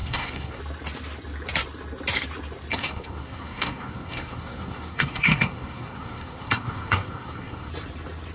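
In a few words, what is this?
hoe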